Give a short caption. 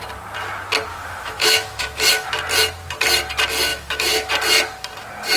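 Hand file rasping back and forth across the parting line on the rim of a flywheel casting, filing it flat.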